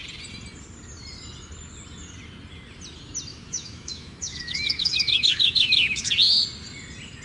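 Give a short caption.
Birdsong: several small birds chirping and singing rapid trills, over a faint low background hum.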